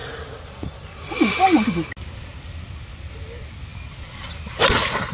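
A golf club strikes a ball on a full swing, giving one sharp crack about five seconds in.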